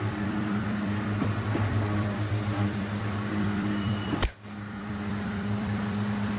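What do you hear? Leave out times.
A CNC woodworking tenoning machine running with a steady motor hum and mechanical noise.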